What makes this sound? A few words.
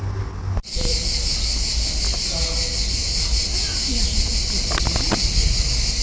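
insects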